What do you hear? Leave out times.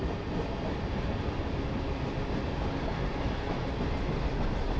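Freight train cars rolling by on steel wheels.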